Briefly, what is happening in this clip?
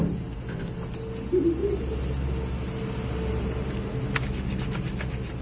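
A wet, soaped cloth diaper being handled and scrubbed by hand at a laundry tank: soft wet patter of fabric with scattered light clicks and drips.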